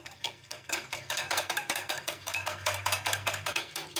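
Stainless-steel wire whisk beating a cocoa, cornflour and milk-powder mix into milk, its wires striking the sides of the bowl in rapid, even clicks that come thicker after about a second.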